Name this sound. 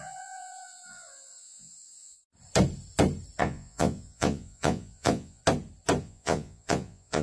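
hammer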